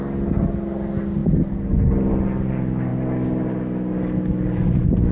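A motor running steadily, giving a low, even drone, with a few dull thumps and some wind on the microphone.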